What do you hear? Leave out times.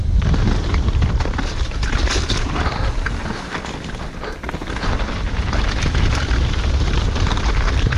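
Mountain bike descent heard from a rider-mounted action camera.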